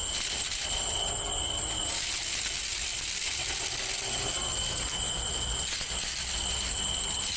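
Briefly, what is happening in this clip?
Night insects trilling steadily at two high pitches, breaking off now and then, over rustling of grass and brush and small handling clicks.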